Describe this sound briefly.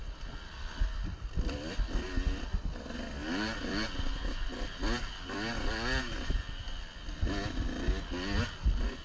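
An 85cc two-stroke dirt bike engine revving up and down over and over, with knocks and clatter on top.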